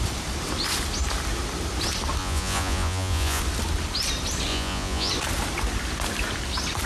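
Footsteps going down leaf-strewn steps, a sharp tap with each step, louder in the second half. Short high chirping bird calls come in now and then, four or five of them.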